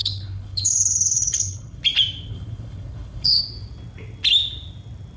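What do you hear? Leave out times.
Kolibri ninja (Van Hasselt's sunbird) singing.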